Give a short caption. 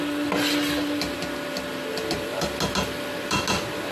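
Metal spoon stirring and scraping a thick spiced masala base in a stainless steel pot, with irregular clinks and knocks of the spoon against the pot's side.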